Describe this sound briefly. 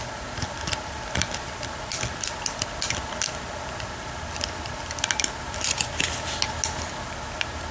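A lock pick and tension wrench working the pin tumblers of an American 5360 hidden-shackle padlock: irregular small metallic clicks and scrapes of the pick in the keyway, coming in clusters.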